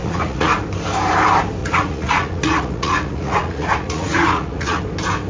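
A wooden spatula scrapes and stirs thick coconut-paste curry in a non-stick frying pan, in repeated rasping strokes about three a second, over a steady low hum.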